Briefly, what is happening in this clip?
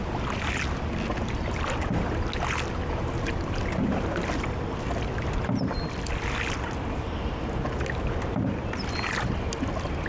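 Canoe being paddled.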